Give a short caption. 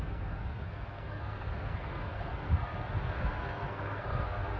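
Eurocopter HM-3 Cougar twin-turbine military helicopter running on the ground with its main rotor turning: a steady turbine whine over a low hum.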